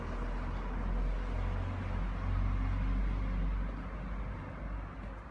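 Moto Guzzi V7 Sport's air-cooled 90-degree V-twin idling on its stand through twin chrome exhausts, a steady low exhaust note that rises and falls a little in loudness.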